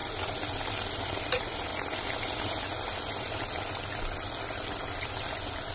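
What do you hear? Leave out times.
Hot frying oil sizzling steadily as triangles of pişi dough deep-fry in a pan, with a few light clicks.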